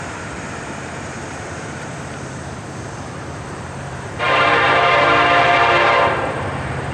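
BNSF SD70ACE diesel locomotive approaching with its engine drone steady underneath, then sounding its horn in one long blast of about two seconds, starting about four and a half seconds in.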